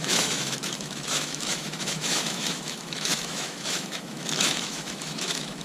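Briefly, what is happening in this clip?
Clear plastic bag crinkling and rustling in irregular crackles as it is handled and opened by hand to get at the deadbait inside.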